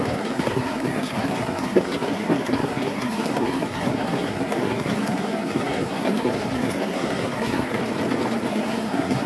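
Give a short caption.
Heavy rain falling on a zinc sheet roof: a dense, steady patter of drops on the metal, with no thunder.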